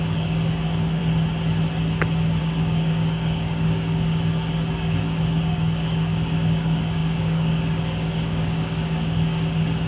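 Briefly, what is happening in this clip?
Steady mechanical hum with a low droning tone and a hiss of noise over it, unchanging throughout.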